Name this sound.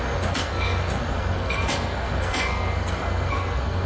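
train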